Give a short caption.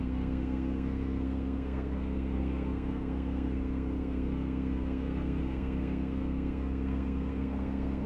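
Motorcycle engine running steadily at cruising speed, heard on board with steady wind and road noise.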